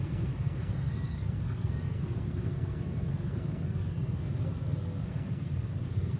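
Steady low rumble of wind buffeting the microphone, with a faint short high-pitched squeak about a second in.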